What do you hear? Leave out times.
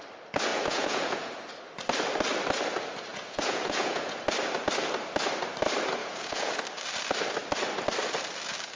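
Tank Buster 100-shot single-ignition fireworks cake firing a continuous volley.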